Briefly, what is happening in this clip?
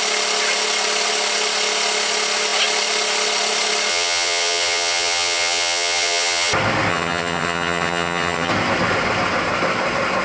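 Drilling machine running steadily with a constant whine while a 1/8 inch drill bit is held against hardened steel that it is not cutting.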